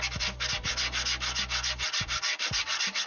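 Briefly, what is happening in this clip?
Hand saw cutting a wooden shelf board with quick, steady rasping strokes.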